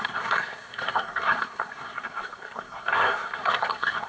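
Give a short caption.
Kayak paddle strokes splashing in sea water, an irregular run of splashes as a double-bladed paddle dips on alternate sides, with two sharp knocks among them.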